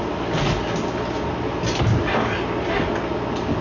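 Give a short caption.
Kitchen handling noises.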